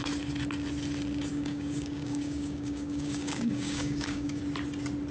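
A folded paper leaflet being unfolded and handled: faint scattered rustles and soft flicks of paper, over a steady low hum.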